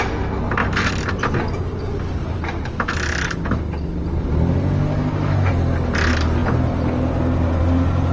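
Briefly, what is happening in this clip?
Torque wrench ratchet clicking in short runs as hitch bolts are pulled up to torque.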